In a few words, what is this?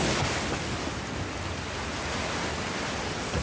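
wind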